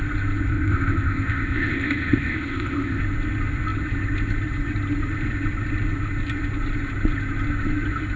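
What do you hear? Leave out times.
Steady low hum and water rush picked up underwater in a large fish tank, the drone of the tank's water circulation, with a faint constant high tone above it.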